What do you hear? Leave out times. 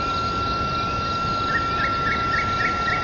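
Outdoor night ambience: a steady high-pitched insect trill over a constant hiss.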